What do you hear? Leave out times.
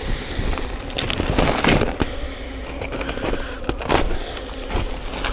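Knocks, clatters and scrapes of wooden beehive frames and the hive's cloth cover being handled, several sharp knocks in irregular clusters, over the steady hum of honeybees around the open hive.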